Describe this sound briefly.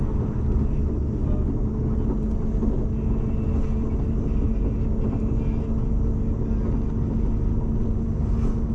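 A vehicle driving at a steady speed: a constant engine drone over low road rumble, unchanging throughout.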